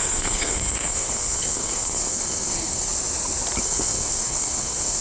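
Steady high-pitched insect chorus, an even drone with no break, and one faint click about a second in.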